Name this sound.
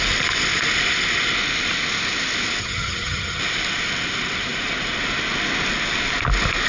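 whitewater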